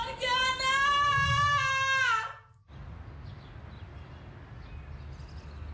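A female voice holds one long high note for about two and a half seconds, rising slightly and then sliding down before it cuts off abruptly. It is followed by a steady, low outdoor background hum.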